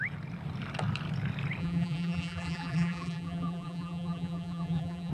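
Cast with a baitcasting rod and reel: two sharp clicks, then a light, rapidly repeating whir for a couple of seconds as line pays off the spool, over a steady low hum.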